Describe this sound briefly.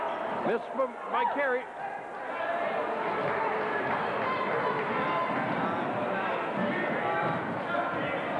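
Crowd chatter filling a gym during a basketball game.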